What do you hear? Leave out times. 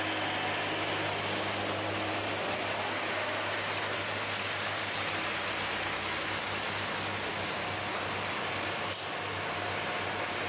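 Heavy diesel trucks, among them Hino trucks, climbing a hill slowly with their engines running under load. Their tyres hiss on the wet road, the hiss swelling and fading as trucks pass.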